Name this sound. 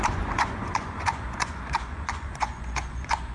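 horse hooves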